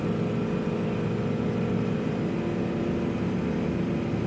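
Steady machine hum of a running motor, with several unchanging tones in it.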